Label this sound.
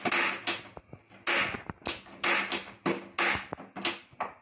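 gas stove igniter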